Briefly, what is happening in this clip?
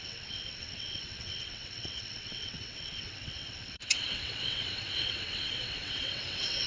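Night insects calling faintly.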